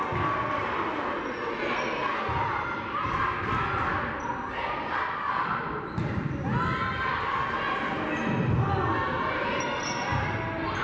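Indoor volleyball rally: the ball is struck several times in sharp hits, over players calling out and spectators' voices and cheering in the gym.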